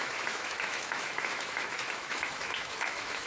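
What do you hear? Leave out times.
An audience applauding.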